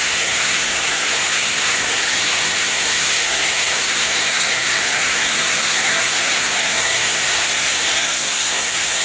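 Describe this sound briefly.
Band sawmill running steadily: a continuous machine hum with the even hiss of the band saw blade and feed through the log.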